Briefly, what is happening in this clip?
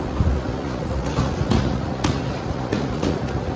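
Boxing gloves striking an opponent's gloved guard during sparring: a series of irregular sharp slaps.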